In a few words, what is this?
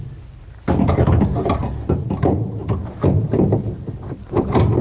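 washer motor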